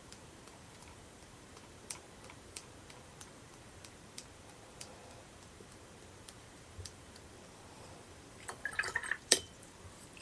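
Sparse, light ticks and taps of a watercolour brush working wet paint on paper, then a short cluster of louder clicks and rustling near the end as brushes are handled on the table, with one sharp click among them.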